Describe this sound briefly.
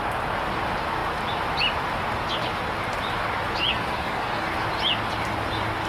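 Steady rain hiss.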